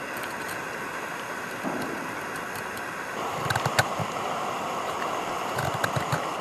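Knife carving a feather stick: a run of short scraping strokes that shave curls off a split piece of wood, each with a light click and a low knock against the wood beneath, coming thickest from about three and a half seconds in. A steady background hiss runs underneath.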